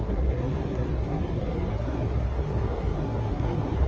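Dacia car heard from inside the cabin while driving at speed: steady engine drone with low road and tyre rumble.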